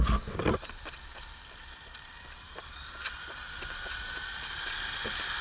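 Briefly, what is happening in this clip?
Electric RC short-course truck (Traxxas Slash) driving toward the ground-level camera. Its motor and gear whine and tyre hiss grow steadily louder as it approaches.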